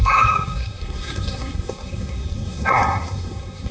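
Hands swishing and squelching through wet, gritty mud in a plastic tray, with low, uneven wet sounds. Two short animal calls, about two and a half seconds apart, are the loudest sounds.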